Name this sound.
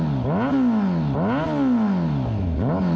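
motorcycle exhaust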